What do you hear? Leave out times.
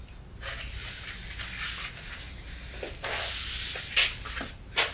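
Handling and movement sounds.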